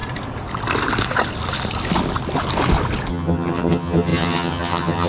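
Water sloshing around a kayak with scattered knocks and clicks while a hooked smallmouth bass is fought, louder from about half a second in; the bass splashes at the surface near the end.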